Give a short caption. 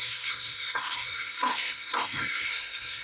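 Bean sprouts, carrots and green bell pepper stir-frying in oil in a non-stick pan: a steady sizzle, broken by irregular knocks and scrapes as a wooden spatula tosses the vegetables against the pan.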